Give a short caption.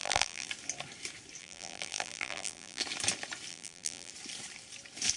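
Irregular rustling of leaves and undergrowth with light clicks and clatter of hard gear as several people move through brush.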